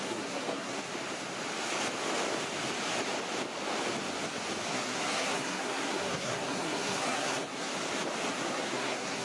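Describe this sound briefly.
Storm surf on the Baltic Sea: waves breaking offshore and washing up the sand in a steady, swelling rush, with strong wind blowing over the microphone.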